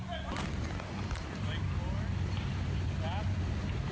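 Open-air background: a low steady rumble, with faint distant voices now and then and a few light clicks.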